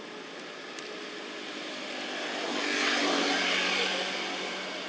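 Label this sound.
engine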